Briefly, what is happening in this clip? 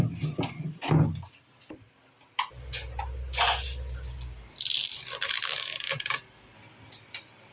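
Handling noise from a plastic car-audio subwoofer enclosure and its wiring harness.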